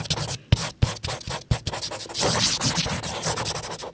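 Black marker pen drawing on paper, its tip squeaking and scratching in short strokes with a few taps, then one longer continuous stroke about two and a half seconds in, followed by more short strokes.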